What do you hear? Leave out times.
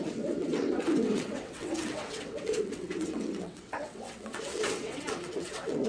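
Several domestic pigeons cooing, their low rolling coos overlapping one another continuously; the cocks in front bow as they coo, the bow-coo display of male pigeons.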